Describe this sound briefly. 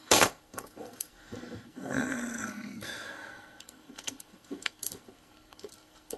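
Hands handling a small metal robot chassis and its cables.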